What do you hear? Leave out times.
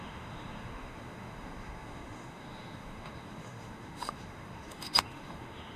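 Forest background: a steady hiss with faint, short bird chirps.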